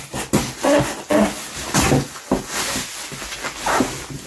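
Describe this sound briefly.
Bubble wrap being pulled out of a cardboard box by hand, crinkling, rustling and scraping against the cardboard in an irregular run of sounds, with a few short squeaks of plastic.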